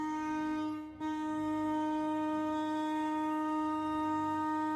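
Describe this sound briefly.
Horn of a moored river passenger launch.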